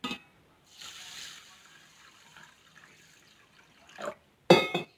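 Water poured from a steel vessel into a bowl of rice, a soft trickle and splash. Short knocks come at the start and twice near the end, the last one the loudest, with a slight metallic ring.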